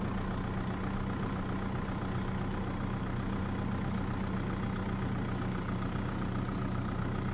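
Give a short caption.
Steady diesel-tractor-style engine idling sound with a low, even hum, coming from a modified remote-control toy tractor as it drives; the pitch never rises or falls with the toy's movement.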